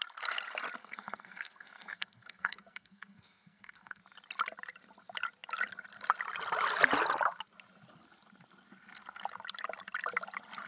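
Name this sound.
water splashing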